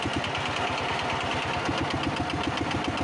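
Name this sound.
tractor engine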